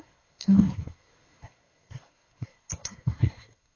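A handful of short, separate clicks spread over about two seconds, with a brief low vocal sound about a second in.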